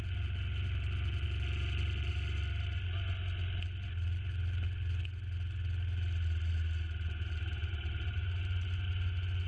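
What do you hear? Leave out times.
Suzuki Intruder C800's 805 cc V-twin engine running steadily as the motorcycle is ridden along a road.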